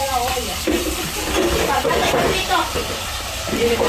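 Handling of a large plastic water bottle, with short crackles and water sloshing as a man drinks from it. Voices are faint in the background.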